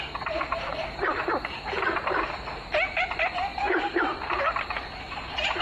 Fuyang Eco Park, Taipei City - Frog sound
In the park, Frog sound
Zoom H2n MS+XY
Taipei City, Taiwan, 5 July